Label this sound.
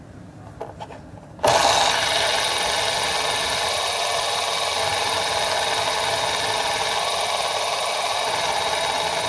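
fidget spinner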